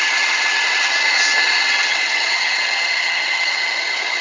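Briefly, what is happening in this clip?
Centre lathe running with a cutting tool machining a large spinning disc-shaped workpiece.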